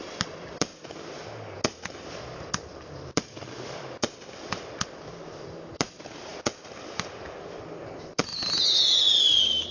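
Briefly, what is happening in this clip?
Fireworks going off: a steady run of sharp bangs and pops from launches and bursts, with crackling in between.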